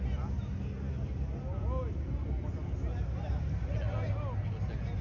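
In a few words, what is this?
car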